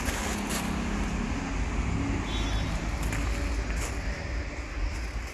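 Footsteps crunching now and then on loose gravel, over a steady low rumble.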